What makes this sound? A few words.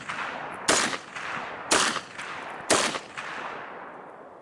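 rifle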